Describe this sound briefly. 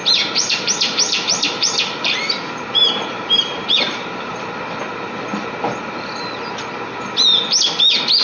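Young brown-eared bulbul singing.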